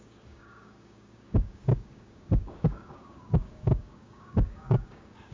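Loud knocking in pairs, knock-knock about once a second, starting nearly one and a half seconds in: the prank's knocking noise, meant to sound like someone knocking in the basement.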